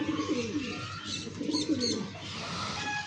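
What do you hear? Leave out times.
Flock of domestic pigeons cooing over and over in a wire-mesh loft, with short high chirps mixed in.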